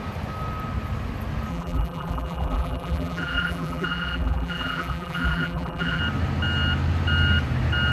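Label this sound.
reversing alarm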